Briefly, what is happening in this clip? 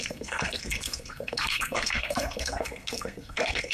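Young coconut water pouring in a thin stream from a hole in a peeled green coconut into an aluminium saucepan of ground coffee, a steady trickling splash into the liquid.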